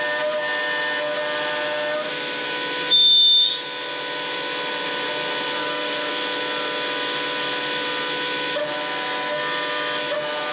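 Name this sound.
CNC milling machine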